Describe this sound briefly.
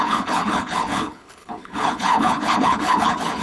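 A bastard file being worked by hand across a cast brass rifle butt plate, filing down the stub of the casting sprue. Two long runs of rasping strokes.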